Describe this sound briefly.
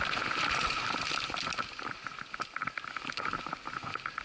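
Mountain bike ridden along a rough forest trail, rattling and clicking continuously as it runs over the ground.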